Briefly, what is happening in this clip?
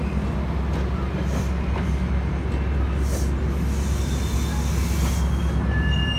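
Bilevel commuter train coaches rolling past on steel rails: a steady low rumble.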